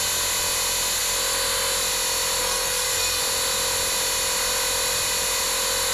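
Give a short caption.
Motor and rotors of a remote-control aircraft running steadily in a hover, a loud unbroken whine made of several fixed tones over a rushing noise, heard close-up through the aircraft's own onboard camera.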